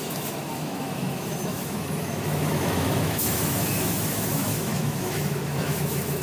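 Rear-mounted Scania DSC1171 11-litre six-cylinder turbo diesel of a Scania L113CRL bus running under way with a steady drone, growing louder about two and a half seconds in. A brief hiss comes a little past halfway.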